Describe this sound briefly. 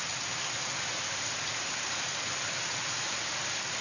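Heavy rain pouring steadily onto waterlogged ground and trees: a dense, even hiss that keeps the same strength throughout.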